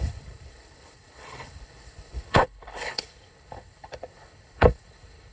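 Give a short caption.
Large butcher's knife cutting a rack of lamb into chops on a wooden cutting board: the blade scraping and rubbing through the meat, with three sharp chops of the blade striking the board, the last two close together.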